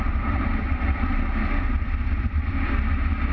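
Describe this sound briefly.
Jet boat running at speed up a river, its engine and water jet at a steady high drone over a deep low rumble and the rush of churned water.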